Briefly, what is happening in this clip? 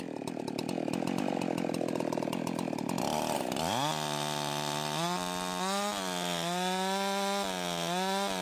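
Ported, muffler-modded Husqvarna 372XP two-stroke chainsaw with a 24-inch bar cutting through a log, chips flying.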